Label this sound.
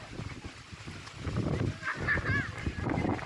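voices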